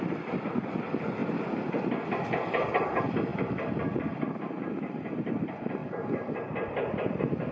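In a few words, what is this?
ferry engine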